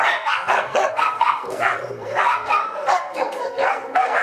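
Dog barking and yipping, many short calls in quick succession.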